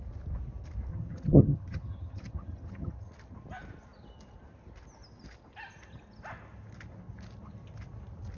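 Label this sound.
footsteps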